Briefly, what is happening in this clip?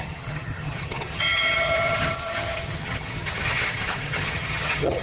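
Hot oil hissing and sizzling steadily in a kadai as batter-coated green chillies are readied for frying.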